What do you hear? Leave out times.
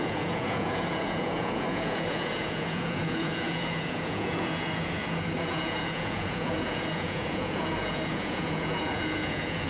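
Loaded container wagons of an intermodal freight train rolling past at speed: a loud, steady rumble of steel wheels on rail, with steady humming and ringing tones running through it.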